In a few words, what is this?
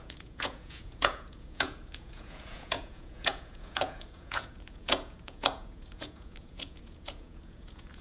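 slime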